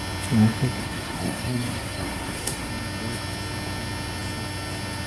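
Steady low electrical hum, like mains hum, with a brief faint voice about half a second in and a few faint clicks.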